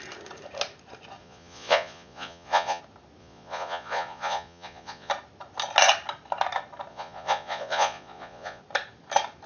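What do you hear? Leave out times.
Bobbin case being fitted into the hook race of a Kenmore 158.1030 sewing machine: a string of small metal clicks and clinks at uneven intervals, some in quick little clusters.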